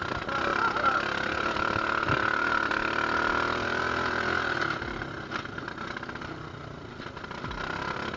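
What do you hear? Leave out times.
Engine of an off-road ATV buggy running steadily as it drives along a muddy dirt track.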